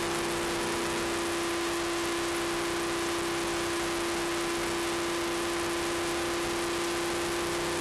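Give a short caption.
Stock car's V8 engine running flat out at steady high revs, heard loud from inside the cockpit over heavy wind and road noise.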